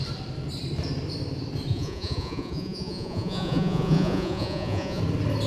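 Basketball game in play: the ball bouncing on the court and players' voices and movement, over a steady low rumble.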